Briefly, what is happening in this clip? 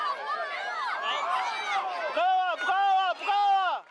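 Many voices shouting and calling over one another from the sideline and the field.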